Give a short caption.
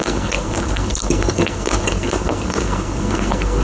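Close-up biting and chewing of a chocolate-coated ice cream bar, the hard chocolate shell cracking in a string of sharp, irregular crackles.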